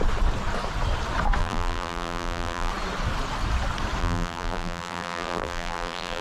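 Shallow creek water running over flat bedrock as a steady rush, with a few footsteps on the rock and a low rumble that fades out about four and a half seconds in.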